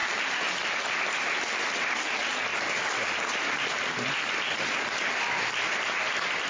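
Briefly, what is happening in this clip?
Audience applauding.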